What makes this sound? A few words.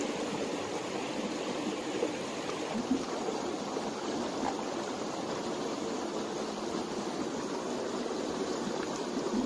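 stream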